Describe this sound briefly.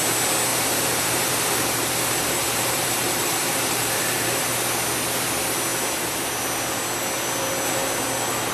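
Doosan Daewoo Puma 2000SY CNC lathe running under power: a steady mechanical hum and whir with faint high whines.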